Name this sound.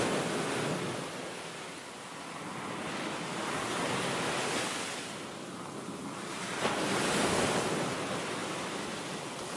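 ocean waves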